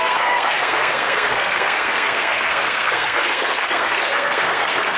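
A classroom of students applauding: dense, steady clapping.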